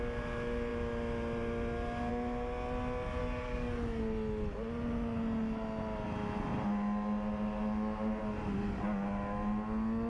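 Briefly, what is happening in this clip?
Yamaha YZF-R6's inline-four engine running hard at high revs while riding. Its pitch climbs and dips with the throttle.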